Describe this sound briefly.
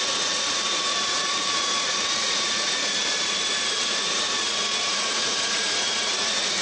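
Dyson DC44 Animal cordless stick vacuum running steadily with its motorised floor head during a dirt pick-up test: a steady high whine over the rush of air.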